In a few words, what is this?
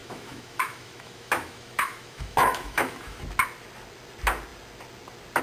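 ping-pong ball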